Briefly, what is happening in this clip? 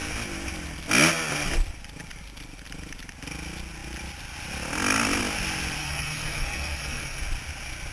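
Motocross bike engine revving up and down over and over as the rider works the throttle, picked up by the bike-mounted camera, with rattling and scraping from the bike over rough, rocky dirt.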